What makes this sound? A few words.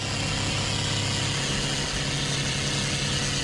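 boat engine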